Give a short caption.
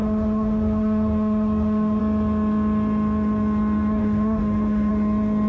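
Race car engine heard from inside the caged cockpit, running hard.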